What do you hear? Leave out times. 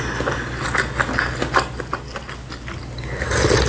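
Close-miked chewing and sipping of bakso, Indonesian meatball soup with noodles, eaten from a wooden spoon.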